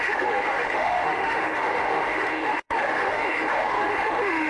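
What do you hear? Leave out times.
Weak, garbled voice transmission coming through a Galaxy CB radio's speaker, half buried in steady static, typical of a distant station that is barely readable.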